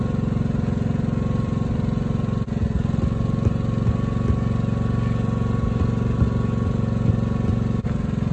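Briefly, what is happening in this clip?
A small engine running steadily at an even idle.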